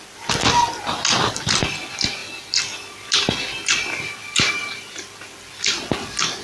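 A person eating rice and curry by hand at close range: chewing and lip-smacking, with about a dozen irregular sharp clicks, some of them fingers working the food against a steel plate.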